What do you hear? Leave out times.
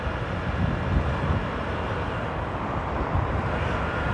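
Motorcycle riding at speed in highway traffic.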